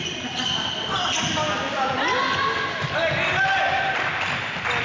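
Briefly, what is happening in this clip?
Several basketballs being dribbled on a sports-hall floor, an irregular patter of bounces, under a steady din of young people's shouts and chatter that echoes in the large hall.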